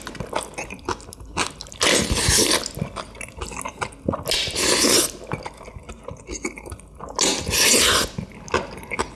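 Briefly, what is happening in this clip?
Close-miked person eating jjajangmyeon, black-bean-sauce noodles.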